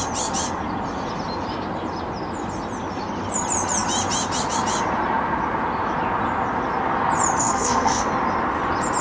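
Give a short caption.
Small songbirds calling.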